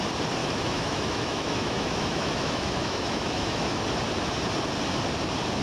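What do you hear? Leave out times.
Ocean surf breaking on a beach.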